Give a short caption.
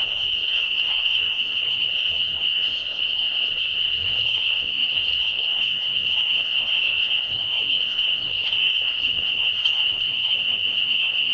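A dense chorus of spring peepers: many high peeps merging into one steady, shrill band of calling.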